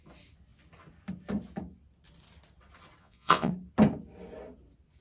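Handling sounds of a Bosch GET75-6N random-orbit sander and its red sanding discs at the workbench. A few soft rustles and knocks come first, then two sharp knocks about half a second apart, past the middle, as the sander is set down on the epoxy board.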